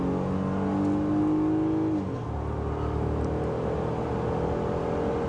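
Ram 1500's 3.6-litre Pentastar V6 under hard acceleration, heard from inside the cabin. The engine note rises steadily, drops with an automatic upshift a little over two seconds in, then climbs again.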